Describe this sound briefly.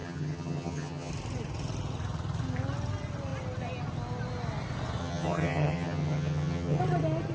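Busy street ambience with motorbike engines running and passing, and people's voices over the top.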